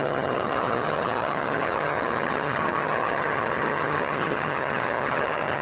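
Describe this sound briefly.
Heavy truck with a low-loader trailer running and manoeuvring at low speed.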